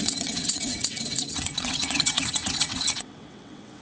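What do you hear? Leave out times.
Wire whisk beating cream cheese in a glass measuring jug.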